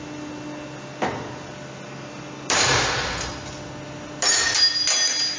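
Rock Exotica locking carabiner snapping under load on a break-test bed, failing at about 5470 lb: a faint click about a second in, then a loud sharp crack nearly three seconds in. About a second and a half later come two clattering metal impacts with ringing as the broken pieces fly, over a steady low hum.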